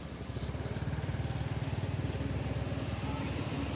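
A small engine running steadily with a fast, even beat, getting a little louder about half a second in.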